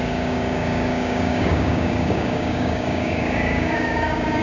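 R68 subway train pulling slowly along the platform as it comes to a stop: a steady mechanical hum from the car, with a low rumble about two seconds in and higher-pitched tones coming in near the end.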